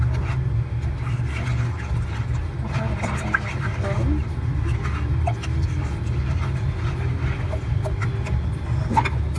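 A plastic spoon stirring thick blended bread-and-milk pudding batter in a non-stick saucepan, with soft scrapes and a few light knocks against the pan, over a steady low hum.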